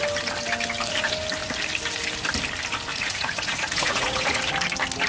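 Battered chive fritters sizzling and crackling as they deep-fry in hot oil.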